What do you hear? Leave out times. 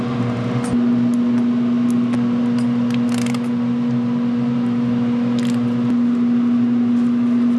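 A steady machine hum at one constant pitch.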